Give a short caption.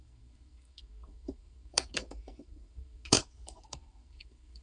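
Light, sharp clicks of a plastic pry pick popping flex-cable connectors off a Samsung Galaxy S21 Ultra's main board and tapping the phone's frame.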